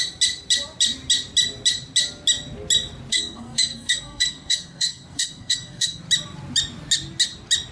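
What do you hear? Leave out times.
Prairie dog alarm call.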